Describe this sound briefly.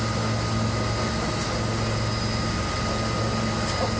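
de Havilland Beaver floatplane's engine running steadily at low power, heard from inside the cabin, as the plane taxis on the water.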